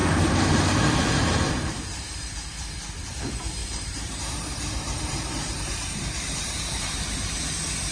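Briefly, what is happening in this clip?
Bucyrus-Erie 50-B steam shovel working, its steam engines hissing.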